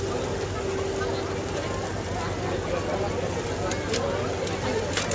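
Busy takoyaki-stall ambience: a steady hum under a murmur of voices, with a few sharp clicks near the end from the cook's metal pick working the pan and plastic tray.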